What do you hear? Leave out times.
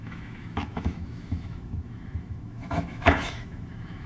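Kitchen knife and small limes knocking and tapping on a plastic cutting board as the limes are cut in half: a dozen or so scattered knocks.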